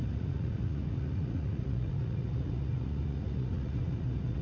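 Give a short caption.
Cabin noise of a Boeing 757-200 on its takeoff roll, heard from a window seat over the wing: the engines' steady, loud rumble and rush as the aircraft speeds down the runway.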